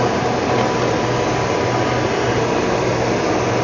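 Steady mechanical hum and whir of an original Link Trainer flight simulator running on its vacuum-operated drive. The low hum pulses slightly as the mechanism works.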